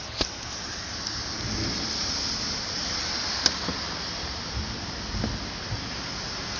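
Steady rain falling, an even hiss, with a few sharp taps and clicks. The loudest tap comes about three and a half seconds in.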